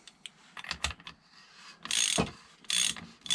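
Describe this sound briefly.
Hand socket ratchet worked back and forth on the fork leg.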